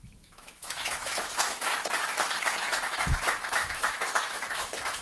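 Audience applauding, starting just under a second in and thinning out near the end, with a single low thump about halfway through.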